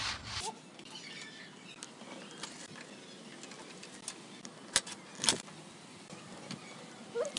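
Light handling sounds of hand tools on a pine panel: scattered clicks and taps, with two sharper clicks about four and a half seconds in and a short squeak near the end, over quiet workshop background.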